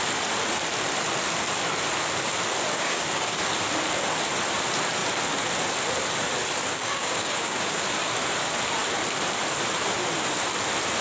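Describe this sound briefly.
Rain falling steadily onto waterlogged grass and standing puddles: an even, unbroken hiss.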